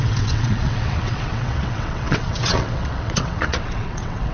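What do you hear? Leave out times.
Truck engine running steadily.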